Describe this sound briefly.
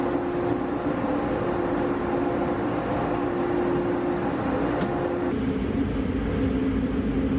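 Grain-drying machinery running with a steady, loud drone and a held hum.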